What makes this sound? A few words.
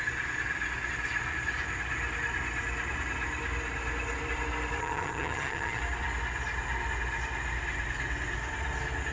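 model locomotive sound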